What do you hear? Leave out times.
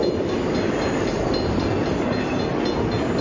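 Double-stack intermodal freight train's cars rolling past close by at speed: a loud, steady rumble and rattle of steel wheels on the rails, with no break.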